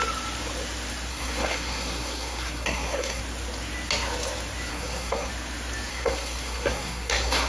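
Wooden spatula stirring a liquid curry in a nonstick wok, with irregular sharp taps and knocks of the wood against the pan over a steady low hum.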